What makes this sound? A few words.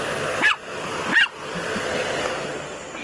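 vacuum cleaner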